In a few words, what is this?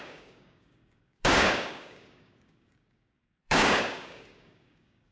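rifle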